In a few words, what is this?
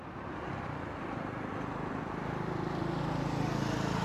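engine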